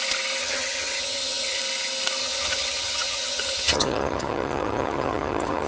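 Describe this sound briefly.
Close-up eating sounds of a man picking and tearing cooked chicken meat off the bone by hand and eating it.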